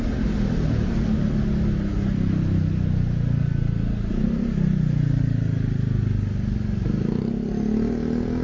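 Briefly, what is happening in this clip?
Street traffic on wet roads: cars and motorcycles running past in a steady low rumble.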